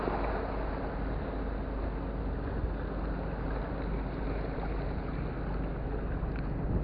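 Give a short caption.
Steady wind rushing over the microphone, with the wash of the sea underneath.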